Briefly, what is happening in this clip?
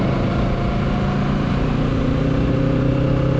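A 2022 Kawasaki Z650's parallel-twin engine, heard from the rider's seat, running at a steady cruise.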